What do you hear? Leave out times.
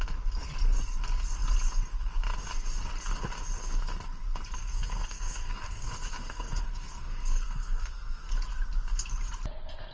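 Close handling noise of ice-fishing gear: rustling and light clicks from the rods, reel and clothing as two rods are jigged.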